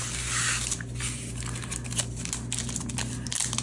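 Foil Yu-Gi-Oh booster pack being handled, its wrapper crinkling faintly with a few light clicks and a couple of louder crinkles near the end, over a steady low hum.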